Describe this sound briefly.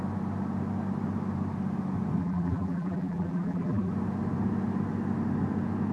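Modern tractor's diesel engine running steadily while pulling a plough, growing louder as it comes closer.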